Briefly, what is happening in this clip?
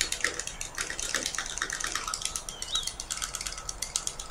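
A tiny wire whisk beating pancake batter in a small glass cup, making rapid light clinks and ticks against the glass.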